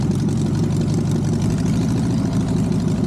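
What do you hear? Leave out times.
Air-cooled 1600 cc VW flat-four aircraft conversion engine, with dual Solex carburettors and magneto ignition, idling steadily with its propeller turning, on its first run after a rebuild.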